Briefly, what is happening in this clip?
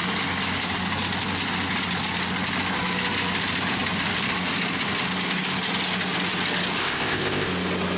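Kubota rice combine harvester's diesel engine and threshing machinery running steadily while it cuts rice.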